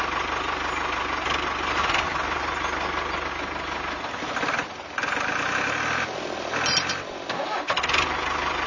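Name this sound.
tractor engine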